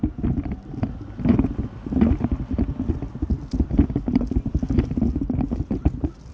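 Wind rumbling on a phone's microphone while it is carried along on foot, with irregular knocks, scrapes and clothing rustle from handling.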